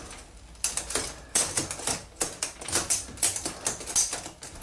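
Headrest of a poorly built folding massage table rattling in its metal mounting bars as it is rocked side to side: a quick, irregular run of sharp clicks and knocks starting about a second in. The rattle is the sign of a loose, unstable headrest fitting.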